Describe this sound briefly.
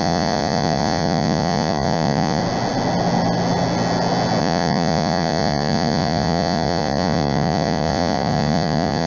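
Tattoo machine running with a steady buzz while its needle works into skin, lining a stencil.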